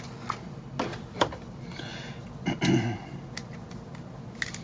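Sheets of paper being handled and set down on a table: a few light taps and clicks, and a short rustle a couple of seconds in.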